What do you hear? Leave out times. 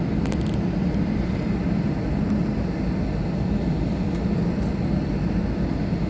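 Airliner cabin noise heard inside the passenger cabin: a steady jet-engine rumble with airflow as the plane rolls along the ground.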